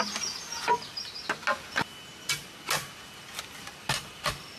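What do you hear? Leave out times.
Irregular sharp knocks of tools working wood.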